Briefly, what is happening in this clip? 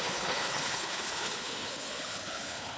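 Embraer E-Jet's twin CF34 turbofans whining loudly as it passes low overhead on final approach.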